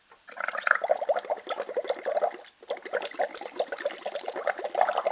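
Bubbling from breath blown through a drinking straw into a glass of water with phenol red indicator: two long blows with a short pause between them about two and a half seconds in.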